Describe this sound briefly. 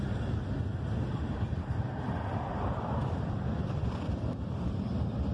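Steady low road rumble and wind noise from a car driving at speed.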